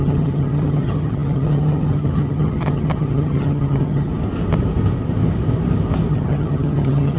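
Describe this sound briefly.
Cabin noise of an ATR 72-500 turboprop descending to land: the steady drone of its propellers and engines, with a deep low hum.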